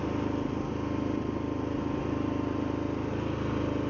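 MTD Lawn Chief garden tractor's 20 horsepower V-twin engine running steadily while the tractor is driven along in gear.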